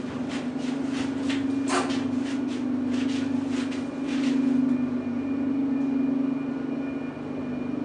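1973 KONE two-speed traction freight elevator travelling in its shaft: a steady hum from the car's drive, with irregular clicks and rattles during the first half, then running smoothly with a faint high whine.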